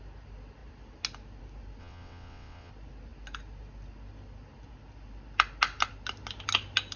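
A plastic rice paddle clicking against the cookware as butter is scraped in and cut through cooked rice: a single click about a second in, another a couple of seconds later, then a quick run of about a dozen clicks in the second half. A low steady hum sits underneath.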